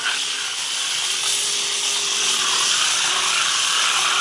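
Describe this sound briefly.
Corded electric angle grinder with a sanding disc, running steadily as it grinds against pool plaster. A continuous motor whine sits over the scraping of the disc on the surface, sanding the peeling plaster down to prepare it for patching.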